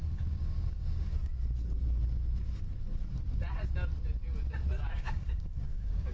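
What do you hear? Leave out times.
A bus engine and road noise, a heavy low rumble that swells and eases, heard from inside the moving bus. Indistinct passenger voices come and go over it.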